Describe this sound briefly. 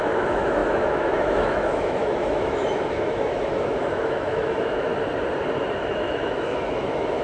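Steady running noise of a Singapore MRT North East Line train heard from inside the carriage as it travels through an underground tunnel.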